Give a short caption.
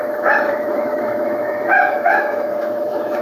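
Whirlpool 360 top-load washing machine spinning up in spin-dry mode.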